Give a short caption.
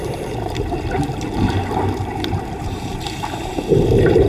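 Scuba diver's breathing heard underwater through a regulator: a faint hiss as air is drawn in.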